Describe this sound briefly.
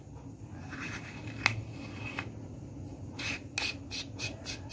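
Hands handling and turning a metal Astrolux FT03 flashlight.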